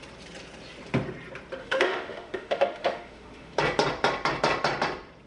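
Spoon knocking and scraping inside an upturned blender jar over a stainless steel pot, working out the last of the blended onion-and-garlic paste. Sharp clinks come in a few quick runs, the busiest about two-thirds of the way through.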